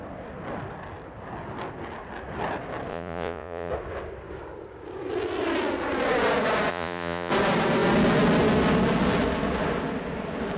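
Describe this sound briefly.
Lockheed Martin F-22 Raptor's twin Pratt & Whitney F119 turbofan engines at high power during its flying display.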